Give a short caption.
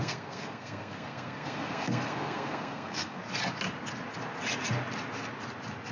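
Paintbrush rubbing paint onto the wooden dollhouse, a steady scratchy brushing, with several sharp taps and knocks scattered through.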